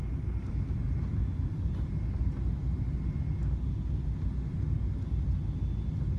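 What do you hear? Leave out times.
Steady low rumble of airliner cabin noise on final approach, engines and rushing airflow heard from a window seat, with a faint high whine that comes and goes.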